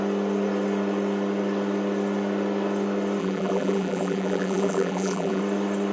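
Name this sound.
lathe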